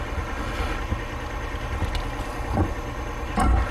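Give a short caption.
Husqvarna FE501 crankshaft being worked down into the crankcase half's main bearing: a few short metal knocks and clicks as it seats.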